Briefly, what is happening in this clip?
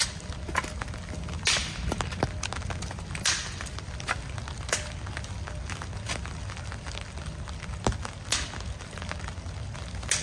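Dead, dry sticks being snapped for firewood.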